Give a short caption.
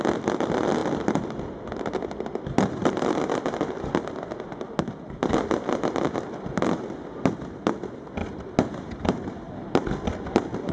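Aerial fireworks display: a dense, continuous run of shell bursts and crackling stars.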